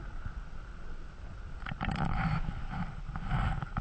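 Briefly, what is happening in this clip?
Sliding down a groomed snow run: a steady rumble and scrape of edges over packed snow, with wind on the microphone.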